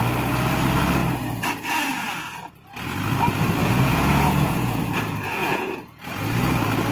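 Mahindra Arjun diesel tractor engine running steadily, broken by two brief dips in sound.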